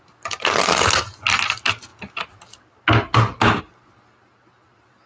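Tarot cards being handled and shuffled over a table: a few sharp knocks, a short rustle of shuffling about half a second in, then a few more knocks about three seconds in.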